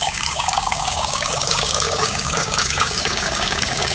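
A stream of water pouring into a ceramic cup, filling it steadily.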